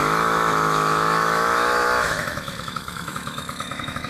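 Suzuki LT50 quad's small two-stroke engine revving up and held at high revs for about two seconds, then dropping back to lower revs.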